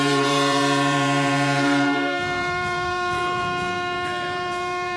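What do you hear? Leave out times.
KM-135 air horn sounding a loud goal-horn blast: a chord of several steady tones that starts suddenly.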